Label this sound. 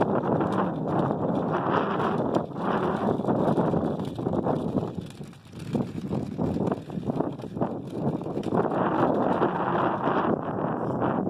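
measuring wheel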